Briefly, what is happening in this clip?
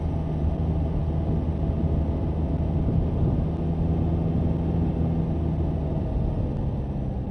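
A 4WD's engine and road noise while driving, a steady low engine hum.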